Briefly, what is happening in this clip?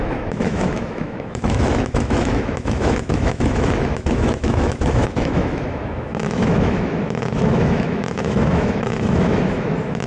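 Daytime aerial fireworks.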